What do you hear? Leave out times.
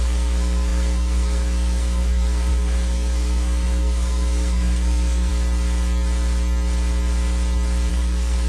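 Steady electrical mains hum with a faint even hiss underneath.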